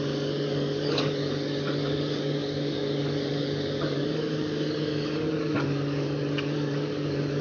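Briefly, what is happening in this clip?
Komatsu hydraulic excavator's diesel engine running steadily at high revs while digging dirt, with several sharp metallic knocks scattered through it.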